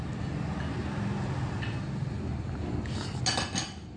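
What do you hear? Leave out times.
A spoon clinking against a bowl of noodle soup.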